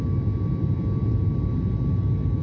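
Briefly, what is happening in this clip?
Jet airliner cabin noise during the climb after takeoff: a steady, even roar of the engines and airflow with a steady high whine over it.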